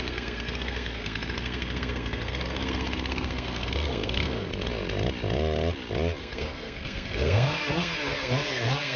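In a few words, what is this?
chainsaw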